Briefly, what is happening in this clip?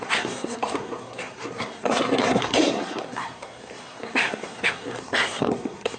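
A Yorkshire terrier puppy playing with a rubber chicken toy: scuffling and tapping on a hard floor, with several louder noisy bursts that come and go.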